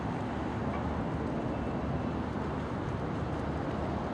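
Steady city traffic noise, an even wash of sound with no single event standing out.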